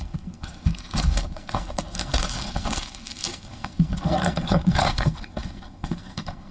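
Plastic shrink wrap being slit with a box cutter and pulled off a cardboard trading-card box, crinkling and tearing, then the box's cardboard flap being pried open with scrapes and a sharp click about five seconds in.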